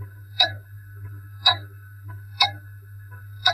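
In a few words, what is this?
clock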